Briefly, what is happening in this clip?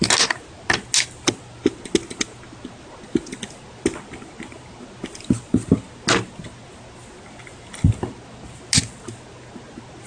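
A pen drawing on paper on a table: short scratchy strokes and irregular sharp taps, with about five louder knocks among them.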